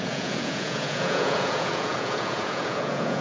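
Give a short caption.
Automatic car wash going over the car, heard from inside the cabin.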